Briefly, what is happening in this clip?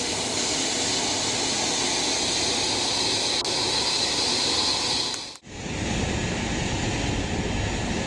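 Jet airliner engines running at taxi. First comes a Boeing 777-300ER's GE90 engines, with a high whine growing stronger.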